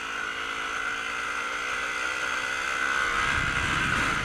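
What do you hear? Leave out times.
Dirt bike engine running under the rider, its pitch rising and falling with the throttle.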